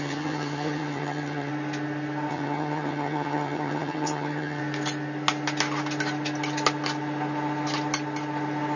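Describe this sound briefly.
Metal spoon and glass pot lid clinking and scraping against a stew pot, in scattered sharp clicks. A steady low hum runs underneath.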